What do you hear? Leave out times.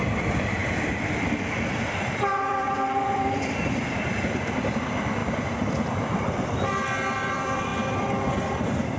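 Indonesian passenger train, a diesel locomotive hauling stainless-steel coaches, passing at speed with a loud steady rumble of wheels on rails.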